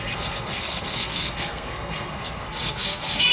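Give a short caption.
Zebra finches calling.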